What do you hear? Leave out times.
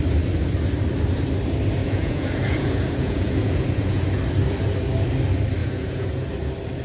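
Norfolk Southern double-stack intermodal freight cars rolling past close by: a steady rumble of wheels on the rails.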